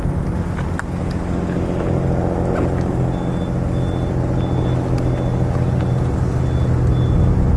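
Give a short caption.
Steady low engine hum running throughout.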